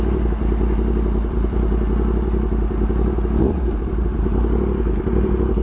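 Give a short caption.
2016 Yamaha R1's crossplane inline-four, fitted with a full Arrow exhaust, running steadily while riding.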